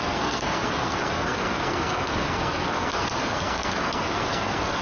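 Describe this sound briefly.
Steady rain falling, a continuous even patter with scattered sharper drop ticks throughout.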